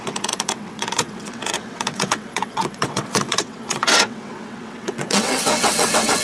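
A run of clicks and key rattles, then about five seconds in the Mini Cooper's 1.6-litre four-cylinder engine cranks and starts.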